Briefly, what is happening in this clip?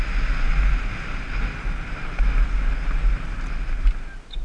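Wind buffeting a helmet-mounted camera's microphone, over the rolling noise of a downhill mountain bike's tyres on a dirt trail. The rush rises and falls with the riding.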